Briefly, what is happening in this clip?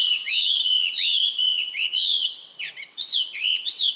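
Birds calling: three runs of rapid, sharp, falling whistled chirps over a steady high-pitched insect drone.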